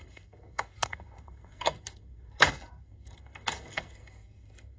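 Irregular clicks and knocks of small hard objects being handled, about five sharp ones spread over a few seconds, the loudest a little past halfway.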